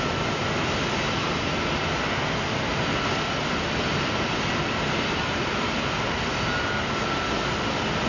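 Jet airliner engines running at low taxi power: a steady rushing noise with a thin, constant high whine.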